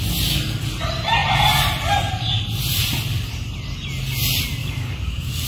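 Repeated swishes of a long-handled broom sweeping leaves across a dirt yard, about one stroke every second and a half. A rooster crows once, starting about half a second in.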